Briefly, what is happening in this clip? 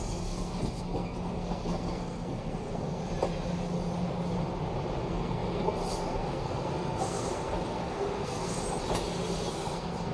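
Stainless-steel passenger cars rolling slowly past at close range, a steady rumble of wheels and running gear.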